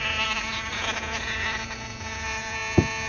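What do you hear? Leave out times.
Small handheld electric hobby drill running with a steady whine while drilling a hole into a plastic action-figure part.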